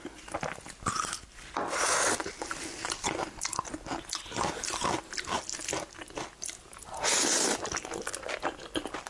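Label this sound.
noodle slurping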